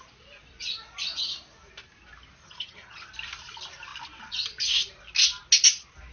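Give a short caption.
Water splashing in a plastic bucket in short, irregular bursts as a pigeon is dipped and held in a malathion wash.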